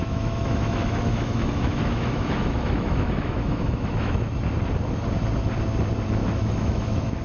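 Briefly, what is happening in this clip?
Motorcycle engine running steadily while riding along a road, its note rising and falling gently with speed, with wind rushing over the microphone.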